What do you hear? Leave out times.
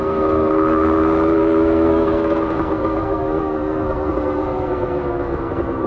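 1972 Yamaha LT2 100's single-cylinder two-stroke engine pulling under throttle.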